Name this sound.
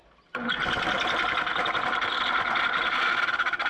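drill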